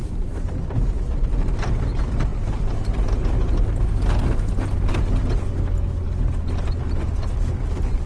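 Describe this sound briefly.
Jeep Wrangler TJ's 4.0-litre straight-six running steadily as the Jeep drives over a rough, unmaintained trail. A low engine and driveline drone carries throughout, with scattered knocks and rattles from the suspension and body over bumps.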